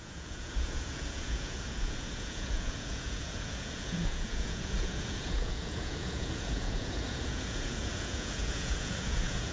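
Rushing white water of a mountain stream cascade, a steady roar, with irregular low bumps underneath.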